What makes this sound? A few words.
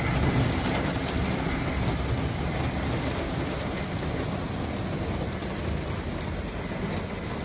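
rain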